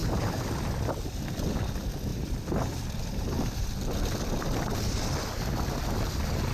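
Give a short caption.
Wind buffeting the microphone of a camera on an electric mountain bike ridden along a rough trail, with frequent short knocks and rattles from the bike and tyres going over bumps.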